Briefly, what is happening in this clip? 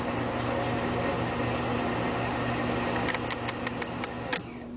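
Frigidaire dishwasher running a wash cycle.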